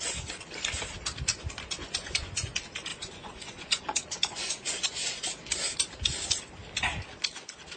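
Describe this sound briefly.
Close-miked chewing and mouth sounds of people eating rolled thin pancakes with vegetable fillings: many small wet clicks and smacks over a steady low rumble.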